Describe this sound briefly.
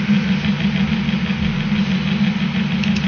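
A steady low hum with a faint hiss.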